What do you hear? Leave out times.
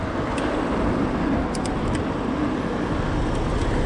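Busy city-street traffic heard from a moving bicycle: buses and cars running close by, giving a steady low rumble of engines and road noise.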